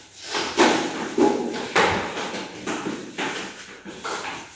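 Irregular knocks and thumps, a child's hurried footsteps, with muffled voices between them.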